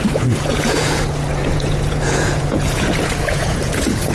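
Boat's outboard motor running steadily at trolling speed under a wash of water and wind noise, with a few sharp clicks and knocks scattered through.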